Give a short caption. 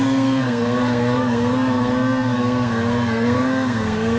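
Polaris Pro RMK 800 snowmobile's two-stroke twin engine running under changing throttle, the revs falling away and climbing back again and again.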